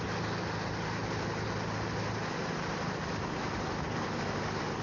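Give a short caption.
Motorboat engine running steadily at cruising speed, with the rush of water from the wake along the hull.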